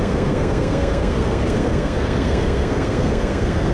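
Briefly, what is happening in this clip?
Steady rush of wind and road noise on a rider-mounted microphone as an electric motorcycle accelerates at full throttle from about 40 to over 60 mph.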